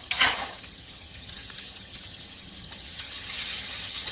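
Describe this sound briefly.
Minced garlic sizzling in hot olive oil in a nonstick frying pan.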